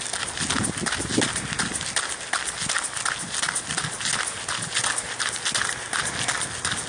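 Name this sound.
footsteps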